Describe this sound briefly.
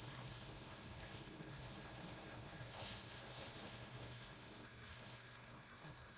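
Insects chorusing in a steady, high-pitched buzz that holds without a break, with a few faint clicks beneath it.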